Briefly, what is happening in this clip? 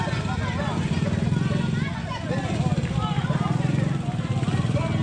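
A small motorcycle engine running steadily with a low, evenly pulsing note, under the voices of several people talking and calling out.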